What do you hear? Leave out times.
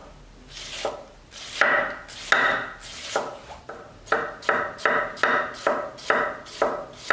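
A hammered (tsuchime) Japanese gyuto chef's knife slicing red cabbage into shreds on an end-grain wooden cutting board.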